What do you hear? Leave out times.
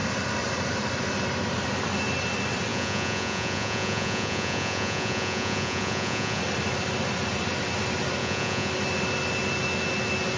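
Large tractor engine running steadily while pulling a wide seed drill.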